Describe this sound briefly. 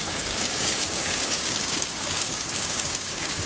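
Heavy rain pouring down steadily, a dense even hiss of rain hitting the ground and surfaces.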